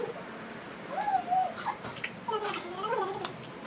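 A girl's high-pitched wordless whining cries, drawn out and bending up and down in pitch, several in a row with no words.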